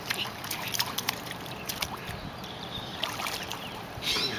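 Swimming-pool water splashing and lapping around a baby held in it, with many small sharp splashes and spatters of droplets.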